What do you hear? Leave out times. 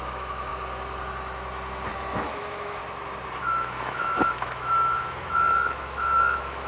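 A wheel loader's engine running steadily while clearing snow.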